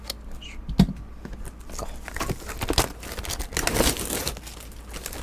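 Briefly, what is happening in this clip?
A cardboard trading-card hobby box being torn open and its foil-wrapped packs pulled out.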